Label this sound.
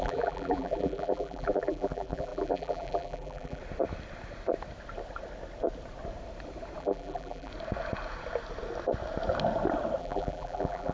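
underwater ambience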